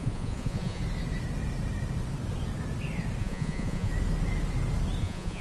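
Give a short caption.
Outdoor ambience: a steady low rumble with short bird chirps scattered throughout.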